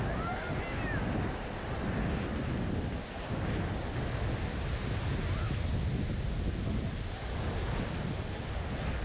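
Atlantic Ocean surf washing onto the beach, with wind buffeting the microphone.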